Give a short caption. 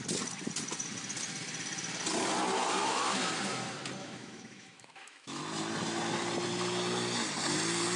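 Small ATV engines running and revving as the quad bikes drive past on icy gravel.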